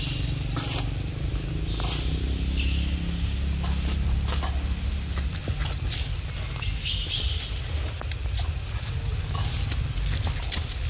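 Steady high-pitched drone of an insect chorus, with a low rumble during the first half and a few faint ticks.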